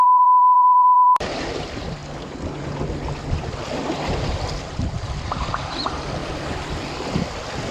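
A steady 1 kHz censor bleep for about a second and a half, then sea water washing against the rocks of a breakwater, with wind on the microphone.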